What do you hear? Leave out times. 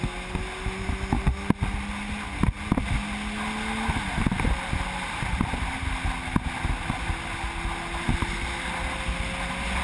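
Sport motorcycle engine heard from a camera mounted on the bike at road speed, its pitch rising and falling again and again as the rider works the throttle and gears through the curves. Heavy wind noise runs throughout, with frequent short buffeting thumps on the microphone.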